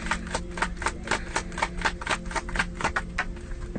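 Tarot deck being shuffled in the hands: a quick run of card snaps, about five or six a second, that stops about three and a half seconds in.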